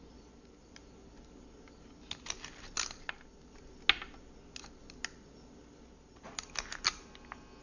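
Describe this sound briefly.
Metal spring-loaded cookie scoop clicking and scraping as it portions and releases mounds of cookie dough onto a baking sheet.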